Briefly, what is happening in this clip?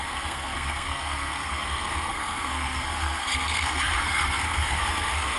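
Onboard sound of a racing kart at speed: its engine running under load through the corners, with wind rushing over the microphone.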